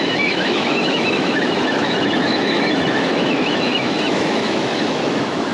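Steady rush of breaking surf and wind, with a faint wavering squeal on top as a spinning reel is cranked to bring in a light fish.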